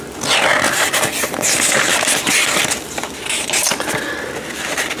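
Paper pages of a thin old paperback book rustling and crinkling as they are turned by hand, with a few sharp crackles.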